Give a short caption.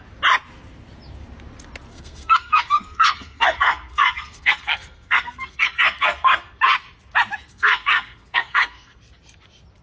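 West Highland White Terrier barking at a cat in sharp, high yips, the excited barking of a terrier's prey drive.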